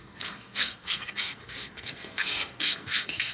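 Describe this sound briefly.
Dry, thin yuxa flatbread sheets rustling as a hand handles them and presses them into a baking pan.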